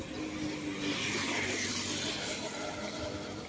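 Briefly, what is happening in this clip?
Road traffic on a busy multi-lane road.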